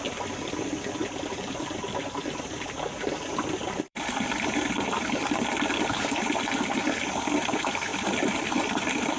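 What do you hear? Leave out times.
A forest stream running.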